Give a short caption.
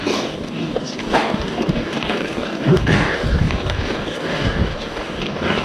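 Mountain bike on the move over a rough trail: tyre noise with scattered clicks and knocks from the bike, and gusts of wind buffeting the microphone.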